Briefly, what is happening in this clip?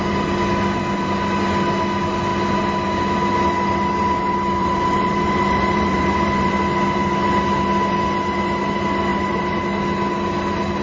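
Steady engine noise of the aircraft carrying the camera: a constant drone with a fixed whine and several held tones, unchanging throughout.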